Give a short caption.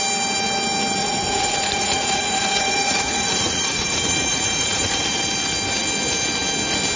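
Auxiliary power unit (APU) of a parked Embraer jet running: a steady turbine whine made of several constant whistling tones over a rushing hiss.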